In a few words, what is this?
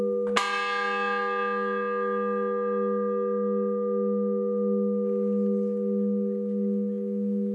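bell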